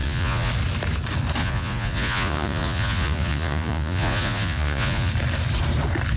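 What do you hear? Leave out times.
Hands crushing and crumbling chunks of green reformed gym chalk into powder.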